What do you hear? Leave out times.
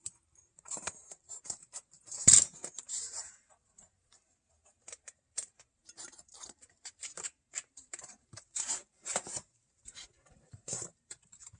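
Kittens pawing at, scrabbling over and biting paper coin flips and coin holders in small plastic stands: irregular little clicks, scrapes and crinkles.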